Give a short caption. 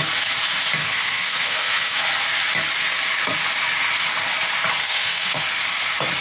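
Meat sizzling in a black wok over a wood fire, with a metal ladle scraping and knocking against the pan as it is stirred.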